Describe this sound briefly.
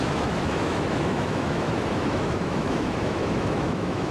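Ahvenkoski waterfall on the Tohmajoki river.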